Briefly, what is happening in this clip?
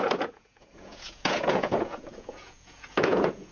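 Irregular series of sharp knocks and cracks.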